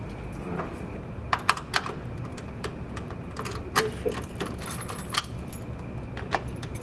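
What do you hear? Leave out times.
Keys jangling and clinking as a handbag is rummaged through.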